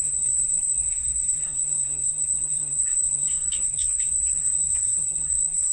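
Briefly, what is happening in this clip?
A steady, high-pitched insect trill held on one pitch, with short, high chirps scattered over it.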